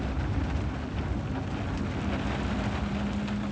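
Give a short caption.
Car driving on a wet road in rain, heard from inside the cabin: steady tyre and road noise with rain on the windshield.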